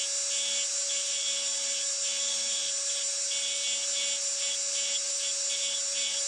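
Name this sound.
engraving machine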